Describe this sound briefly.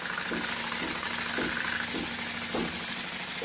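Homemade single-cylinder steam engine running on steam: a steady hiss of escaping steam over a fast, even running rhythm.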